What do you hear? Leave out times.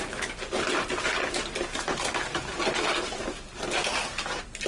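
Electric sewing machine stitching a folded tarp strap.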